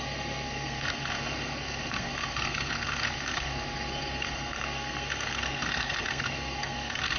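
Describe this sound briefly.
Conner CP30174E 170MB hard drive spinning with a steady whine over a low hum, its heads seeking in irregular bursts of rapid clicking as Windows 95 boots from it. The spindle bearings are in good health.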